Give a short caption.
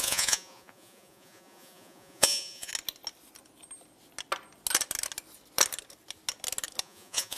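Torque wrench ratcheting in repeated bursts of sharp metallic clicks as the wheel's lug nuts are tightened to 140 ft-lb in a cross pattern, with short pauses as it moves from nut to nut.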